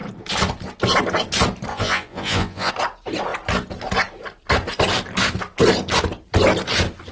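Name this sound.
sucking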